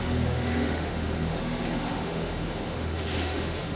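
Steady low rumble of motor vehicles on the street.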